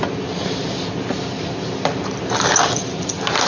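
Small metal items clinking and rattling as they are handled, a few times in the last second and a half, over a steady room hum.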